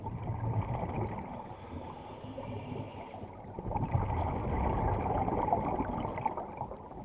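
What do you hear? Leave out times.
Scuba diver breathing through a regulator underwater.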